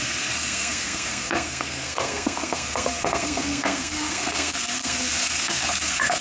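Onions frying in oil in a nonstick kadai, sizzling steadily. From about one and a half seconds in, a wooden spatula knocks and scrapes in quick irregular clicks against a plate and the pan as ginger-garlic paste is scraped in and stirred through.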